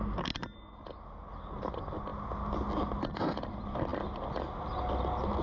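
Motorcycle running, with a steady hum and wind and road noise. About half a second in there is a short clatter, after which the noise drops and builds back up over the next couple of seconds.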